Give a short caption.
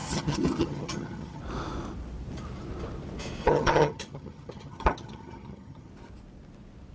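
A plastic jar of thick green slip shaken by hand, its contents sloshing and clattering.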